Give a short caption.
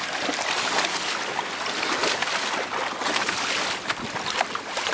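Water splashing and rushing along the hulls of a Hobie Tandem Adventure trimaran sailing kayak under way through choppy water, with wind on the microphone.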